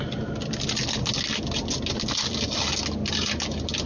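Stiff chrome trading cards being handled and flipped through, sliding and clicking against each other in quick, irregular rustles.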